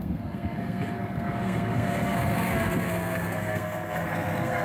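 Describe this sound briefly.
Outboard-powered performance speedboat passing at full throttle.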